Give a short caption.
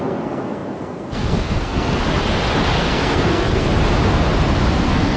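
Ocean surf washing on a beach, with wind buffeting the microphone.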